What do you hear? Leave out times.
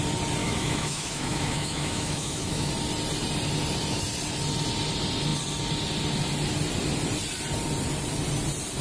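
Machinery running steadily with a loud hiss, a constant whine and a low hum, broken by a few brief dips.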